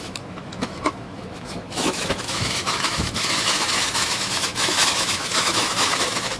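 Thin plastic bags crinkling and rustling as small speaker cabinets are unwrapped by hand, with a few light knocks as they are handled. The crinkling grows busier about two seconds in.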